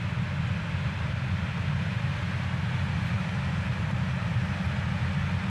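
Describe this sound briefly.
New Holland CX combine harvester with a Geringhoff corn header running while harvesting maize: a steady mechanical drone that grows slowly louder as the machine comes closer.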